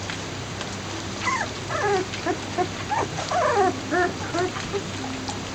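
Very young Labrador puppies whimpering and squealing in a quick string of short, high, up-and-down cries that starts about one and a half seconds in and fades about four and a half seconds in.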